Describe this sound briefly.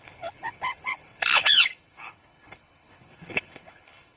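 Indian ringneck parakeets squabbling.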